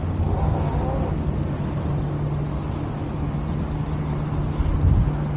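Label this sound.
engine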